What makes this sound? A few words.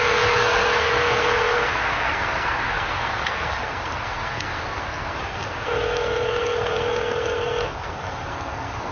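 ringback tone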